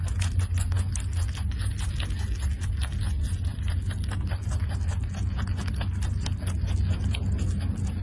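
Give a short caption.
A rabbit chewing a sprig of leafy greens, a rapid run of small crunching clicks from its teeth, over a steady low hum.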